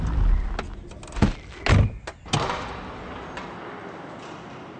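A car door opened and shut: a few light clicks of the latch and handle, then a solid thunk as it closes about two seconds in, with a smaller knock just after, followed by quiet room tone.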